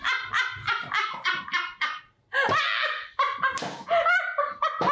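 A woman and a man laughing hard and helplessly, in rapid high-pitched bursts that break off for a moment about two seconds in, then start again.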